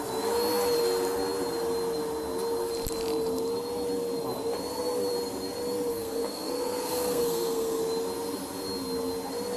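Upright vacuum cleaner running on a thick shag rug, its motor a steady whine whose pitch wavers slightly as it is pushed back and forth. A single sharp click comes a little under three seconds in.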